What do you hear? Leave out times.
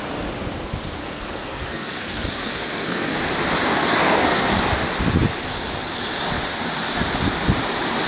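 Black Sea surf breaking and washing up a sandy beach.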